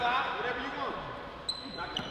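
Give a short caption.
Basketball being dribbled on a hardwood gym floor, with a few short high sneaker squeaks and voices in the gym.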